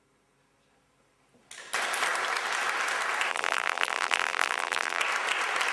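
After a faint quiet stretch, an audience breaks into applause about one and a half seconds in and keeps clapping steadily.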